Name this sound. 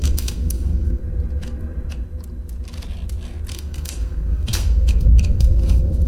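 typewriter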